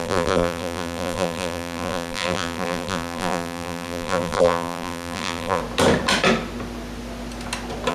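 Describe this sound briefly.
Irregular small clicks and taps of hands working wires into a blue plastic electrical box overhead, a few of them sharper and louder, over a low steady hum.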